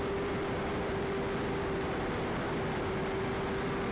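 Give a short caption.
BMW S1000RR's inline-four engine running at steady revs while cruising, its note holding a near-constant pitch under loud wind rush.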